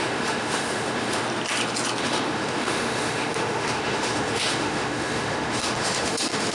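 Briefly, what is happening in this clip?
A cat chewing and biting on a piece of seaweed: irregular small crisp clicks and crackles, over a faint steady hum.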